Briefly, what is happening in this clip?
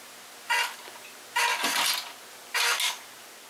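Small brushed electric motor and gearbox of a WPL B-1 1:16 RC truck whining in short bursts as it is driven.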